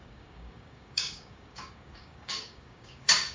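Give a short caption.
Light metal clinks and clicks of hand tools and loose wheel bolts being handled.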